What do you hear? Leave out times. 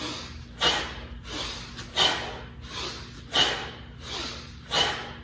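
A man breathing hard in rhythm through double kettlebell low swings.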